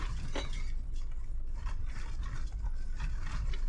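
Jeep driving slowly over a loose-rock trail, heard from inside the cab: a steady low rumble of engine and tyres with scattered clicks and rattles, one sharper knock about half a second in.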